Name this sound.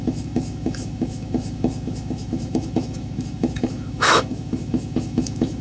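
colour pencil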